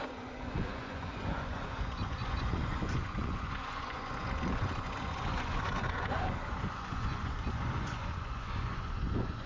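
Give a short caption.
Arrma Limitless RC car with dual brushless motors running on a tarmac road, heard from on board: motor whine over heavy road rumble and wind.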